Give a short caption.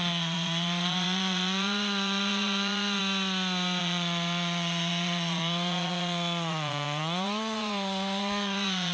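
Gas chainsaw running at full throttle as it cuts through a pine trunk.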